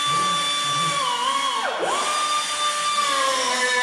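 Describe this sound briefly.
Handheld cut-off tool running with a high, steady whine as it cuts into a steel car firewall. Its pitch sags as the wheel bites into the metal.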